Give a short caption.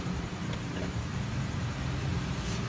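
Steady low rumble of road traffic.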